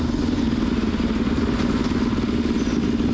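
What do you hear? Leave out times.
Motorcycle engine running at a steady speed while riding, a constant drone over a dense low noise of wind and road.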